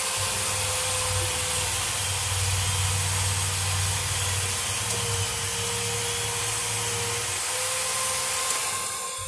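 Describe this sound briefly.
Electric drill running under load as it bores a hole, with a steady motor whine that dips and recovers slightly in pitch.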